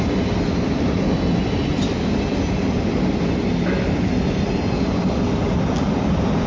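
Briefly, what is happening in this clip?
Passenger train rolling through a station with a steady low rumble.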